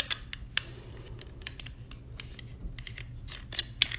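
Irregular light plastic clicks and taps as a plastic nut is threaded by hand back onto a toilet flush handle's shank, with the sharpest click near the end.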